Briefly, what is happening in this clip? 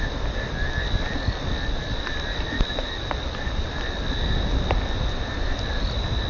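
Night chorus of insects, two steady high trills without a break, over a steady hiss with a few scattered ticks.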